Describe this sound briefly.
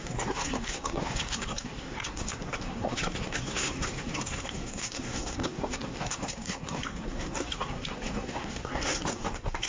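Close-miked eating sounds of marinated raw shrimp: dense crackling and snapping as the shells are pulled apart by plastic-gloved hands, mixed with wet mouth sounds of chewing and sucking.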